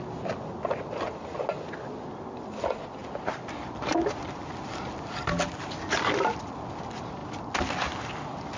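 Old firewood logs set down one at a time on leaf-litter ground, each landing with a sharp wooden knock, several in all, with a brief rustle of leaves in between.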